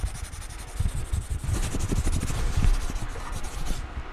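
Brush-on-paper scratching and rubbing, dense and continuous with low thumps. It grows rougher about two seconds in, then cuts off abruptly near the end.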